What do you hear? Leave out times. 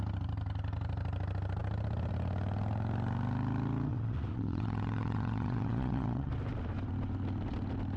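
Harley-Davidson motorcycle engine pulling away and accelerating.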